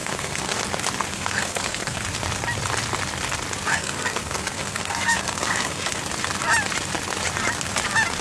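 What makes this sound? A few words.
goose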